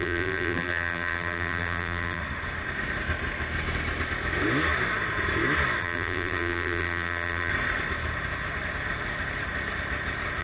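Snowmobile engine idling and being blipped, the revs rising and dropping back about half a second in and a few more times around four and a half to six and a half seconds in, then settling to a steady idle.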